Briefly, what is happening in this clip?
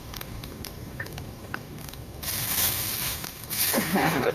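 Campfire crackling and popping, with many small sharp snaps.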